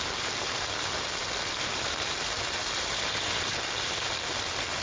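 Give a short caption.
Steady rain falling on an umbrella overhead and on the wet street, an even, unbroken hiss of drops.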